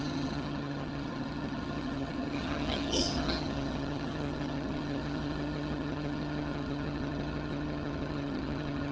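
Diesel engine of an Alexander Dennis Enviro200 single-deck bus idling steadily, heard from inside the passenger saloon. A brief hissing burst about two and a half seconds in is the loudest sound.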